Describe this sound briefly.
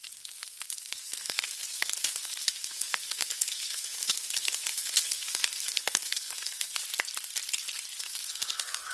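Frying sizzle.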